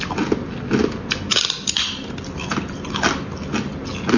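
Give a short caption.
A person biting and chewing hard, clear ice close to the microphone: a dense run of sharp cracks and crunches with short pauses between bites.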